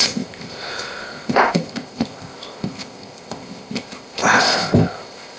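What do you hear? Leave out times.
Flush side cutters snipping the excess leads of a freshly soldered diode off a circuit board.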